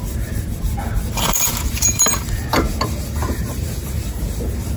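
Light metallic clinks and a short jangle from small metal parts or tools being handled, a few separate strikes with the loudest about one and a half and two seconds in.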